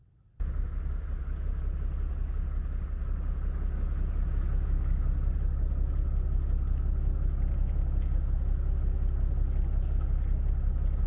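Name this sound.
engine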